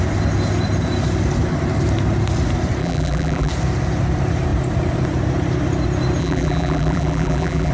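Ford Mustang engine idling steadily at low rumble through its dual exhaust, with no revving.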